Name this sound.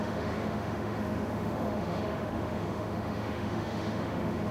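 machinery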